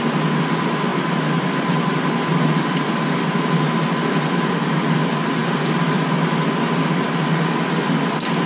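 Steady whirring background noise with a faint high steady tone. About eight seconds in, one sharp click comes from hand work at the front brake caliper.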